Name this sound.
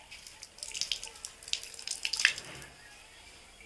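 water tap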